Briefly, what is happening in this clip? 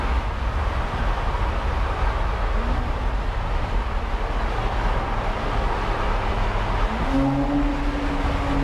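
BMW Z4 35is (E89) twin-turbo straight-six engine driving under load. Its note rises and falls with throttle and gear changes.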